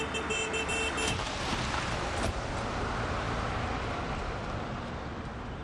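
Urban road traffic: a vehicle horn sounds for about a second and a half at the start, then steady traffic noise carries on.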